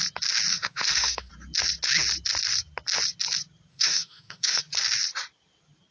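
Typing on a smartphone's on-screen keyboard: short, irregular taps at a few per second, stopping about five and a half seconds in.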